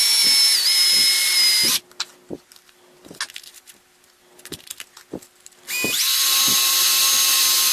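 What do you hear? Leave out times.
Cordless drill spinning the shaft of a small brushless motor clamped in its chuck while sandpaper polishes the shaft to fit its bearings.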